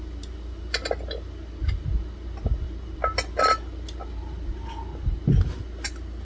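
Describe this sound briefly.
Irregular metallic clinks and taps of lug nuts and hand tools being handled at a travel trailer's wheel hub.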